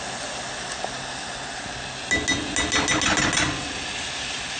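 A small metal measuring cup rapped quickly against the rim of an enamelled cast-iron saucepan, about nine or ten sharp ringing clinks over a second and a half starting about two seconds in, knocking out the last of the ground spice.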